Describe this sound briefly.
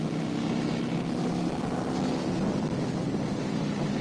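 Motorcycle engine running at a steady cruising speed, under heavy wind rush on the microphone.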